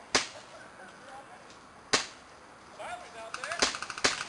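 Airsoft guns firing single shots: four sharp cracks, the first two about two seconds apart and the last two close together near the end.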